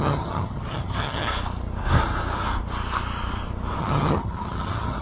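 A man breathing close to the microphone, several breaths about a second apart, over a steady low rumble of wind on the microphone.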